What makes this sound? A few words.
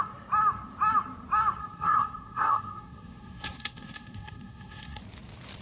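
bird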